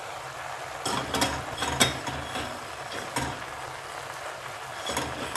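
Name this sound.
spoon and pot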